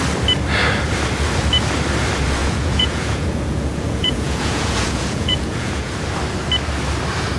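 Bedside patient monitor giving faint, short, evenly spaced beeps, about one every second and a quarter, over quiet room hiss.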